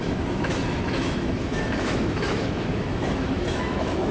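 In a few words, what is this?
freight train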